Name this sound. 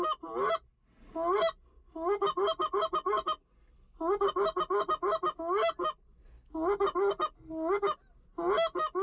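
goose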